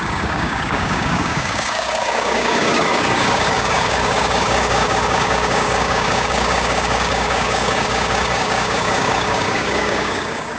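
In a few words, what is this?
truck engine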